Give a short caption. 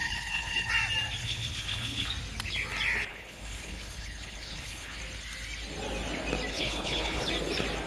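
A rooster crowing, with other birds calling.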